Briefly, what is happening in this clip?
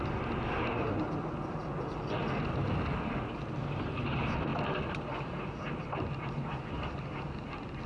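Steady road and engine noise inside a moving car's cabin, recorded by a dashcam.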